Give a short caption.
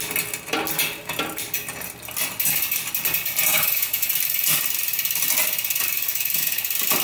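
Shimano XT M8000 11-speed drivetrain turning in a workstand as the cranks are spun by hand.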